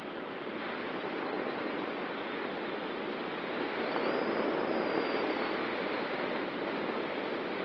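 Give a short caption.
Steady rushing of air over a camera mounted on the wing of an ASW 19 glider in gliding flight, swelling a little now and then, with a faint steady hum underneath.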